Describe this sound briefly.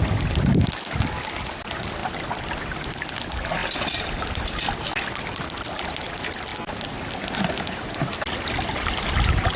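Stream water trickling over rocks.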